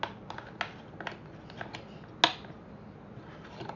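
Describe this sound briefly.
Scattered sharp metallic clicks and taps of two Allen keys on the axle pin bolt of a caster-board wheel as the bolt is turned loose.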